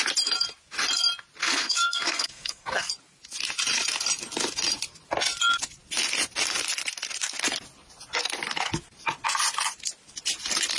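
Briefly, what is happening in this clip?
Hands packing dry hamster treats: a treat pouch rustling and snipped open with scissors, and treats clinking and rattling in plastic containers. The sound comes in short noisy stretches and sharp clicks, with brief pauses.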